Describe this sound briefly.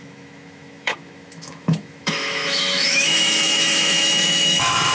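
Electric stand mixer whisking eggs and sugar in a steel bowl. After a few light knocks.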